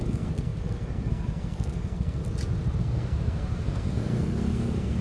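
Suzuki Address scooter's single-cylinder engine running at low speed as the scooter rolls slowly, a steady low rumble.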